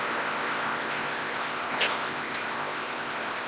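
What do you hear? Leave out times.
Steady hiss of background noise on the sound-reinforcement microphone during a pause in speech.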